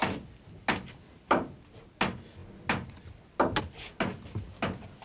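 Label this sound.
wooden knocking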